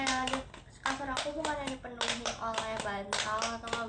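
A voice singing long, level notes, with sharp claps a few times a second between and over them.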